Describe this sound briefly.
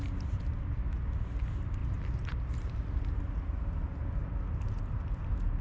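Cats crunching dry kibble close by, heard as scattered small clicks over a steady low rumble.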